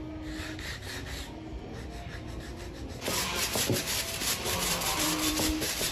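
Sandpaper rubbed by hand over a small carved wooden piece, faint at first. About three seconds in come louder, quick repeated scratchy strokes of a stiff bristle brush sweeping sanding dust off the wood.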